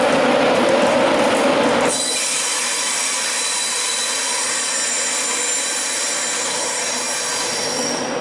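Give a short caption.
Electric InterCity train hauled by a Class 91 locomotive running past on the station tracks: several high, steady whining tones over the rumble of the wheels.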